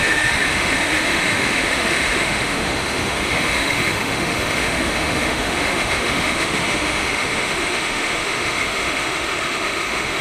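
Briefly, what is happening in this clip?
Radio-controlled car running, heard from its onboard camera.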